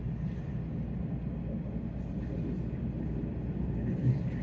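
Nishitetsu electric train running along elevated track, heard from inside the front car as a steady low rumble of wheels and running gear, with a brief thump near the end.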